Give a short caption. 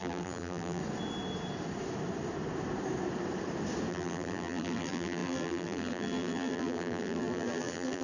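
Budapest Metro Line 1 train running into the station.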